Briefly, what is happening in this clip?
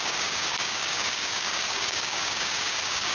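Steady rain falling on leaves.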